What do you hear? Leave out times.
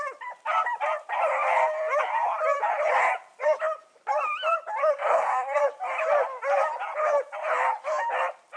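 A pack of rabbit dogs baying together while running a rabbit's track: many short, overlapping yelping bays.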